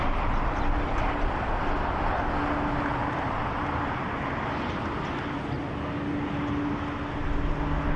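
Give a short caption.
Jet airliner engines running at taxi power: a steady rushing noise over a low rumble, with a faint steady hum.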